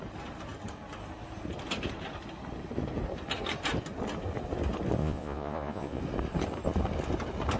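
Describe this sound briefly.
Heavy diesel earthmoving machinery (excavator and dump truck) running steadily, with wind buffeting the microphone.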